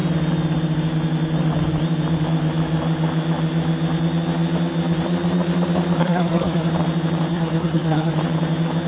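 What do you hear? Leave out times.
Quadcopter's four Multistar 2212 brushless motors and 10-inch propellers droning steadily, heard from the camera mounted on the frame.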